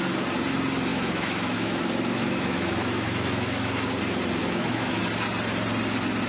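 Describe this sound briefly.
Remote-controlled ride-on power trowel's small gasoline engine running steadily at working speed as the machine moves across the concrete floor.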